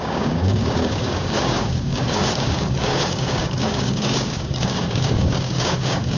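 Heavy rain pouring steadily in a downpour.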